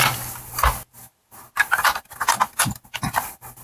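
A series of small, sharp plastic clicks and taps as AA batteries are handled and snapped into a battery holder: one click about a second in, then several more in quick succession over the next two seconds.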